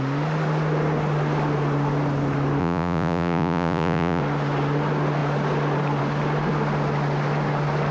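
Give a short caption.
Kawasaki SX-R 1500 stand-up jet ski's four-stroke four-cylinder engine running under way, over a steady rush of wind and water.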